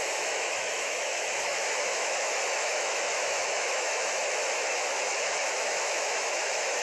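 Loud, steady static hiss from a ham radio receiver with no signal coming through, heard between transmissions from the ISS. It starts and stops abruptly, the way an FM radio's open squelch sounds.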